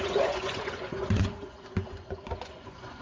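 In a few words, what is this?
water tap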